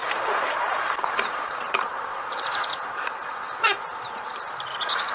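Outdoor ambience at a reed-lined waterway: a steady faint hiss with a few thin bird chirps near the end, and three sharp clicks, the loudest about three and a half seconds in.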